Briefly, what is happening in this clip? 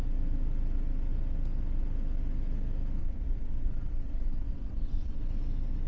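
Inside a LiAZ-4292.60 city bus on the move: steady low rumble of its diesel engine and running gear, with a few light clicks and rattles.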